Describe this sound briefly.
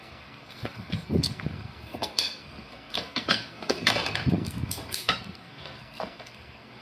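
Cooked lobster and freshwater prawn (pitu) shells being cracked and picked apart by hand over a plate: irregular sharp clicks and crunches with occasional clinks of plate and cutlery, and bouts of chewing and mouth noises.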